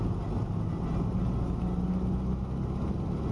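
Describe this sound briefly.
GAZ M20 Pobeda being driven.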